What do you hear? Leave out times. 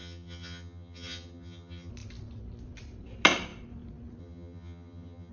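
A pomegranate being torn open by hand: the rind crackles as it is pulled apart.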